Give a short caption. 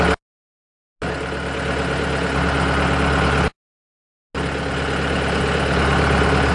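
Self-loading concrete mixer truck's diesel engine running with a steady hum.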